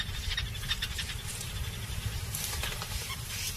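A rapid run of clicks forming an animal's chattering call, lasting about a second and a half, followed by faint outdoor ambience.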